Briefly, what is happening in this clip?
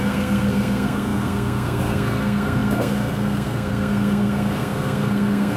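Excavator's diesel engine and hydraulic system running steadily under the rock splitter attachment.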